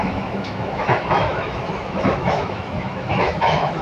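Running noise of a moving passenger train heard from inside the carriage: a steady rumble of wheels on the rails, with scattered faint knocks.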